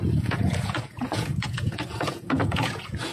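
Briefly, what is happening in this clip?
Irregular sharp knocks and clatter aboard a small fishing boat, over a low steady rumble.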